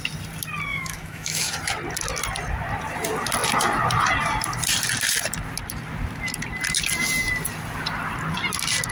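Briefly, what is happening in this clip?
Scattered clicks and rustles of close handling over faint outdoor background noise.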